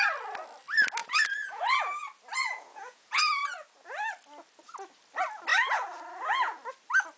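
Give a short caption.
A litter of two-week-old puppies whining and yelping, many short, high cries overlapping one another without a pause.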